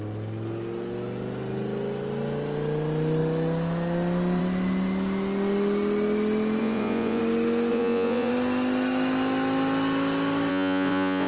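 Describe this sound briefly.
Audi R8's 5.2-litre V10 on its stock exhaust, first blipped in a string of quick free revs, each rising and falling back. After a short idle it makes one long full-throttle pull on a chassis dyno, the engine note climbing steadily in pitch as the revs build toward the top of the range.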